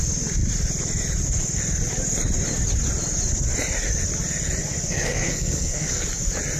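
Insects chirring steadily in a high, unbroken band, over a low rumble with occasional soft thumps.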